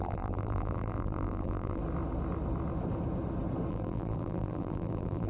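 Steady running noise of a semi truck's diesel engine and tyres on a wet, snowy highway, heard inside the cab. There is one sharp click about two and a half seconds in.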